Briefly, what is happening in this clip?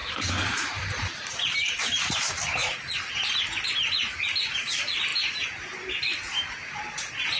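Turkey poults peeping: faint, many short high cheeps in quick runs.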